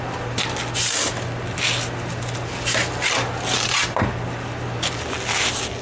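Short-handled shovel scooping and scraping sand, in a series of irregular scrapes, some with the blade grating on stone. Near the end, hands brush sand off a flat rock slab.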